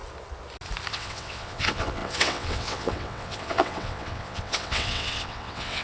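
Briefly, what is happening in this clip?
Garden fork working through a compost heap: scattered soft scrapes and rustles over a steady low background rumble.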